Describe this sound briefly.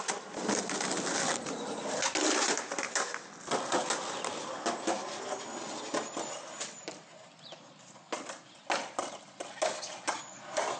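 Skateboard wheels rolling on concrete, broken by many sharp pops, clacks and landing slaps of the board as tricks are tried on ledges and curbs.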